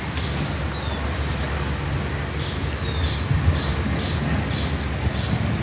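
Birds calling in the background: many short, high chirps, some sliding down in pitch, scattered throughout, over a steady low rumble.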